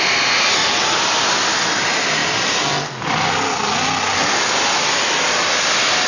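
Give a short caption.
Engines of modified competition pulling tractors running loud at high revs, cutting in suddenly.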